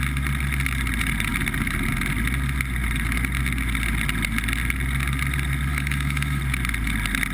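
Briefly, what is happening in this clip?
BBV2+2 hovercraft's engine and fan running at speed.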